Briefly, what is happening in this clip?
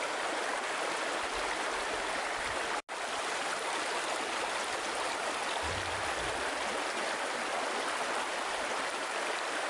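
Shallow stream rushing over rocks, a steady even wash of water.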